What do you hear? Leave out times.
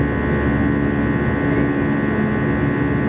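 Steady cabin drone of an Airbus A320-214 in flight, its CFM56 engines running evenly.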